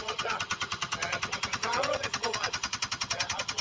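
A man talking over a parked tanker truck's diesel engine running at idle, its knock an even, rapid beat of about a dozen a second.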